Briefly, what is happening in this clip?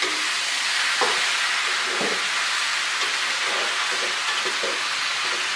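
Metal spatula scraping and tapping in an aluminium wok while a chili-garlic paste fries with a light sizzle, with one sharp knock.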